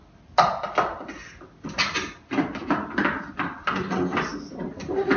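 A series of light clicks and knocks from handling a food processor's plastic bowl and lid.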